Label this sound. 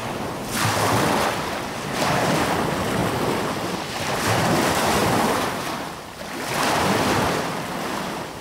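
waves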